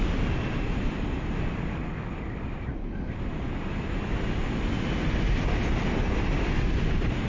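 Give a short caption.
Wind noise from the airflow of a paraglider in flight buffeting the camera's microphone: a loud, steady rush that rises and falls in strength.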